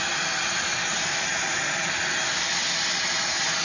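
Wet/dry shop vacuum running steadily: an even rushing of its motor and of air being drawn through the hose.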